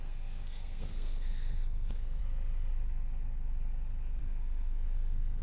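Kia Pride CD5's four-cylinder engine idling steadily at about 1,000 rpm, a steady low rumble. A couple of light knocks come about a half and one and a half seconds in.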